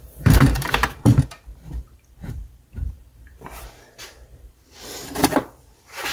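Knocks and clunks of a Husqvarna chainsaw being handled on a workbench. Two loud thunks come about half a second and a second in, followed by lighter knocks, clicks and rustling.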